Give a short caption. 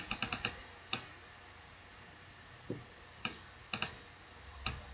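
Scattered sharp clicks of computer input (mouse buttons and keys) while text is selected and copied.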